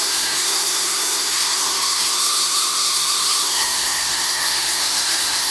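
5-inch FPV quadcopter's brushless motors and propellers whining loudly and steadily, heard from the drone's own onboard camera; the pitch sags a little around the middle and climbs again near the end as the throttle changes.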